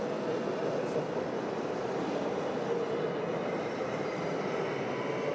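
Radio-controlled model tractor driving, its electric drive motor and gearbox giving a steady whine over a constant background hiss.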